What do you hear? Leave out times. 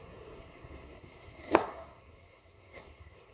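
Knife chopping fresh bamboo shoots on a cutting board: about ten sharp chops at uneven intervals, some close together.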